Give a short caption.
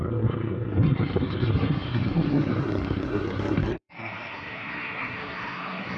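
TVS Raider 125's single-cylinder engine running as the motorcycle rides along.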